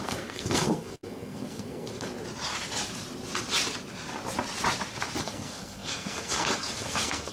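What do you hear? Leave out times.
Paper rustling as the pages of a printed instruction booklet are handled and turned, in soft irregular rustles.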